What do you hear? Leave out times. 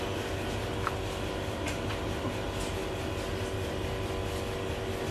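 Steady mechanical background hum: a low rumble with several faint steady tones and a few light clicks, typical of a shop's refrigeration and ventilation.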